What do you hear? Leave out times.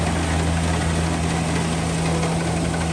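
Kubota rice combine harvester's diesel engine running steadily at working speed while harvesting, a low, even hum with machinery noise over it.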